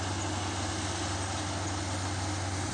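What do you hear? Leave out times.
Kubota ARN327 rice combine harvester running steadily under load with a constant low engine drone.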